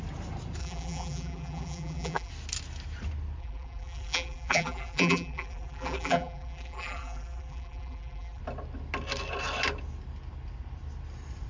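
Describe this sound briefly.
Metal clinks and knocks of steel adapters and a hydraulic cylinder being handled and fitted onto a truck's cab bushing bracket, a dozen or so sharp strikes scattered through.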